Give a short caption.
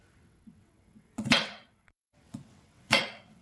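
Kitchen knife cutting a peeled raw potato on a wooden chopping board.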